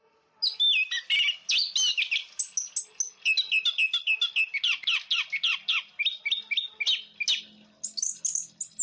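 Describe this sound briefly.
Orange-headed thrush singing: a loud, fast, varied stream of whistled and chirped phrases and quick trilled runs.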